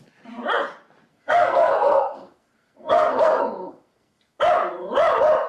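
Jack Russell × Beagle mix barking excitedly in drawn-out, wavering runs, each about a second long, five times with short pauses between.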